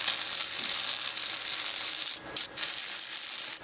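Electric arc welding: the welding arc crackling and sizzling steadily, broken twice for an instant about two and a half seconds in, then cut off shortly before the end as the trigger is released.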